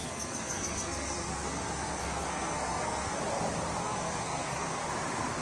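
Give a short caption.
Steady rush of passing road traffic, with cars swelling past now and then.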